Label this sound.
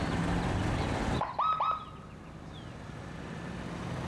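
police siren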